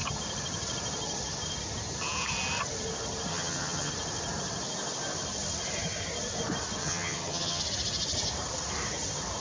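Outdoor woodland ambience: a steady low background noise with faint, very short high chirps of small birds several times, a brief fast trill about seven and a half seconds in, and a couple of faint single knocks.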